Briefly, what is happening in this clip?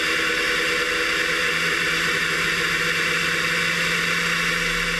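Fairchild J44 turbojet starting and running.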